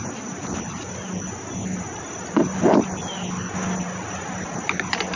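A steady, high insect drone (crickets) runs throughout. Over it come a couple of knocks of metal tools on the work bench about two and a half seconds in, and a quick run of small metallic clicks near the end as a bolt is worked off the compressor by hand.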